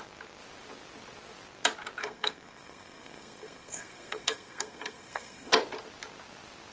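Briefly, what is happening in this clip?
Drill press chuck being tightened by hand onto a shaft: about a dozen light clicks and knocks at irregular intervals.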